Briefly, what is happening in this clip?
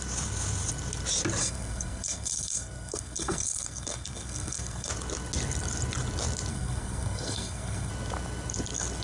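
A metal spoon and fork clinking and scraping against a ceramic bowl of instant noodle soup. Close-miked mukbang eating sounds of slurping and chewing come between the clicks, which are short and irregular.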